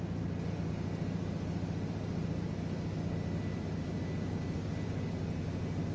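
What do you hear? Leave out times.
Mercedes-Benz Actros 1844's V6 diesel engine running steadily while the truck is under way, heard through the open cab window along with road noise.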